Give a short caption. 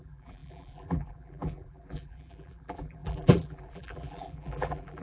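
Scattered light clicks and knocks as a brass compression fitting is threaded by hand onto a faucet supply hose, with the hose and fitting bumping against the cabinet.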